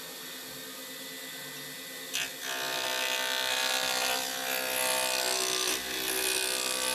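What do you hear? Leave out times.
Lathe running steadily with a motor whine while a turning tool cuts a spinning cast-resin pen blank.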